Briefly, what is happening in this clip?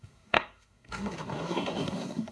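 Hand-handling noise on a wooden workbench: a few small clicks.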